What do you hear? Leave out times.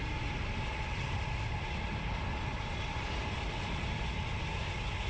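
Steady, loud wind noise over the camera microphone of a road bike descending at speed, heavy low rumble with no letup.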